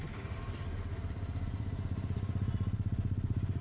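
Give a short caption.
Motor vehicle engine in slow traffic, heard from inside a car.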